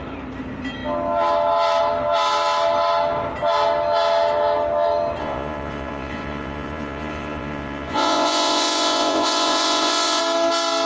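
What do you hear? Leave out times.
Diesel locomotive air horn sounding in five long blasts.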